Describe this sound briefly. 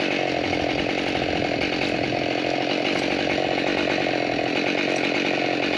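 Husqvarna 572XP two-stroke chainsaw revved up in several short bursts, each rising and falling in pitch, with lower running between them.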